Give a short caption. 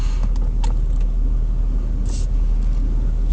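Jeep engine running with a steady low rumble at crawling speed, heard from inside the cab, with a few brief crackles from ice breaking under the tyres.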